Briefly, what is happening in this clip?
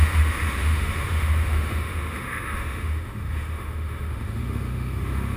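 Wind buffeting the microphone of a camera mounted on an adventure motorcycle, over the engine and tyres on a gravel road.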